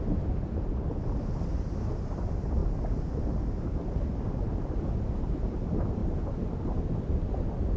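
Ocean surf meeting a lava flow: a steady, deep roar of waves, with a faint higher hiss joining about a second in.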